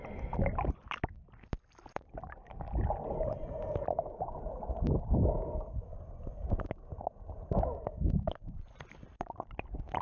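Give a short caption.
Muffled water sloshing and gurgling against a snorkeler's underwater camera as he swims, with irregular knocks and swells.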